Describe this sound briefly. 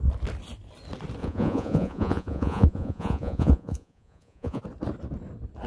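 Irregular rustling, crunching and knocking close to the microphone as the phone is handled and wedged into a split wooden stick used as a makeshift stand.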